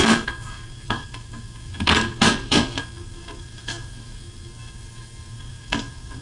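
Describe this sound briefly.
White plastic inspection hatch being pressed into its wall opening and its small door opened and shut.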